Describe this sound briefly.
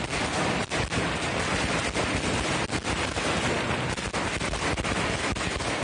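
Diwali firecrackers going off in a loud, dense, rapid run of cracks and bangs, like a long string of crackers.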